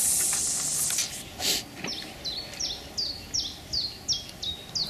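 A fishing line hissing off the reel of a carp rod at the end of a long cast, with a couple of sharp clicks and a short thud within the next two seconds. Then a small songbird sings a run of about nine short whistled notes, each sliding down in pitch, about three a second.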